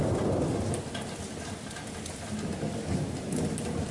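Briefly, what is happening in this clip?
Thunder rumbling over steady rain on a metal roof.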